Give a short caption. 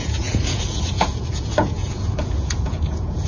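Socket ratchet on a long extension working a bolt in the engine bay: the ratchet rasps and clicks as the handle swings back.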